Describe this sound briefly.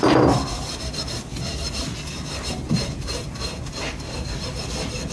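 Coarse steel wool scrubbing back and forth along the rusty blade of an old drawknife, rubbing the rust off.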